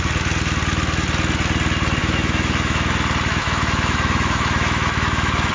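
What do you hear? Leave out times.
BMW R1200GSA LC liquid-cooled boxer-twin engine idling steadily in neutral, warm, with a ticking noise that gets more obvious the hotter the engine gets; the shop is checking the valve clearance as the cause.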